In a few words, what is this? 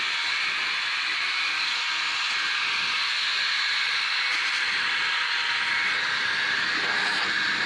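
leaf blower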